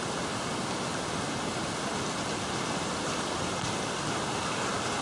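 Steady rushing hiss of whitewater in the standing waves around a sea kayak's bow, with a single sharp click a little before four seconds in.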